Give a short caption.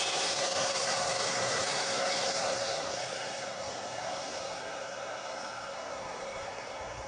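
A motor passing close by.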